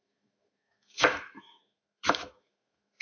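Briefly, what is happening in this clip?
Kitchen knife chopping bell pepper on a cutting board: a few faint light taps.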